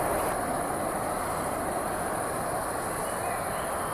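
Jet engines of a four-engined airliner on the runway, a steady broad noise heard at a distance. A few faint bird chirps come in near the end.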